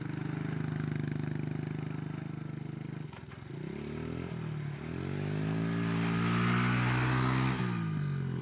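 Small mini dirt bike engine revving and holding, dropping off about three seconds in, climbing again and falling away near the end. A hiss of the tyre sliding on loose dirt rises over it between about six and seven and a half seconds in.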